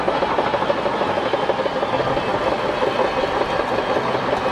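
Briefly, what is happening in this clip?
Shantui crawler bulldozer working, its diesel engine running and its steel tracks clattering steadily as it pushes sand.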